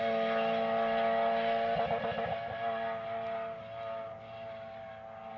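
Rally car engine running hard at high revs with a steady note and a brief rough patch about one and a half seconds in. It fades as the car drives away.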